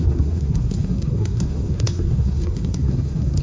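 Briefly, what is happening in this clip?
Wood fire burning in a fireplace: a steady low rumble of the flames with frequent small, sharp crackles and pops at irregular intervals.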